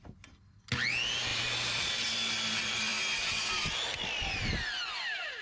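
Black & Decker 7-1/4-inch circular saw starting up with a rising whine about half a second in and cutting through a pallet board. A few seconds later it is switched off and spins down with a falling whine.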